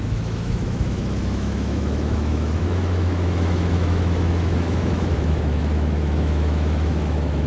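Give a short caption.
Car engine running as the car drives through city streets, its pitch shifting up and down.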